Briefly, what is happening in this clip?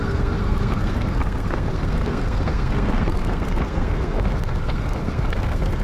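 Kawasaki Ninja 150 RR's two-stroke single-cylinder engine pulling along at road speed, under heavy wind noise on the microphone.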